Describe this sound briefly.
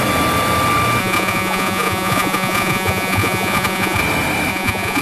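National Crane boom truck running while its boom raises.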